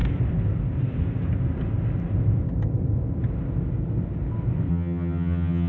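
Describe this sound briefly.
Car cabin noise while driving on a wet road: a steady low rumble of engine and tyres.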